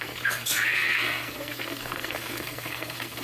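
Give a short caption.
Hot oil sizzling and crackling steadily in a cast-iron skillet, frying chapli kebabs.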